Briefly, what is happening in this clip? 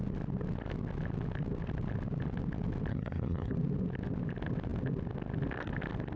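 Trial motorcycle engine running steadily while riding a dirt trail, with wind on the microphone.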